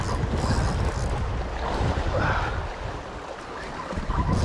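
Wind buffeting the microphone over the wash of ocean waves, a steady rumbling roar with no distinct tones.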